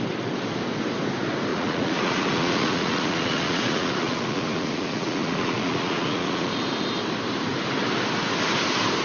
Neringos sav., Lithuania - Windy Beach
Recordist: Raimonda Diskaitė
Description: Windy day on the beach. Large waves crashing, lifeguard warning whistles and kids talking in the background. Recorded with ZOOM H2N Handy Recorder.
31 July 2016